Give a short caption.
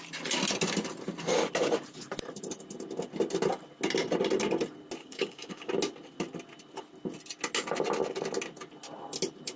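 Irregular clicks, taps and rustling from hands handling computer parts in a steel PC case as the motherboard, cables and a 3.5-inch hard drive are fitted.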